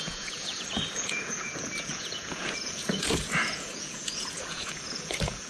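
Handling sounds of a fish being unhooked with pliers over a landing net in a kayak: a few sharp clicks and knocks, with a duller thump a little past two and a half seconds in, over faint open-air background.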